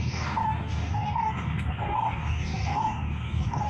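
A bird calling a short note over and over, about once every three-quarters of a second, over a steady high background chirping.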